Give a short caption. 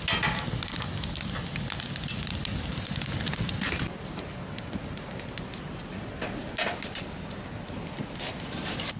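Split firewood burning in a small metal fire box, crackling with frequent sharp pops over a steady hiss of flame. It gets quieter.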